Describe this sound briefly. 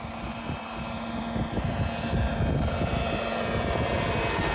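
Schluter Scout RC helicopter flying.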